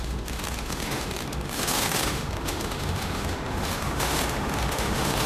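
Clear plastic bag crinkling and rustling as hands handle it and the small packets of diamond painting drills inside, loudest about two seconds in.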